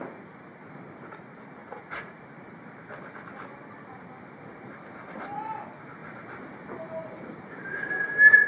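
A person whistling idly: a couple of short, faint notes, then a louder, higher note held for about a second near the end.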